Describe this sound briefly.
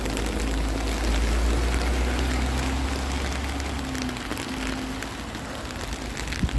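Steady rain pattering, a fine hiss of many small drop ticks.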